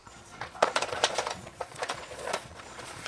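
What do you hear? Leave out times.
Light clicks and rustling of work gear being handled, a leather work glove being pulled on and flexed.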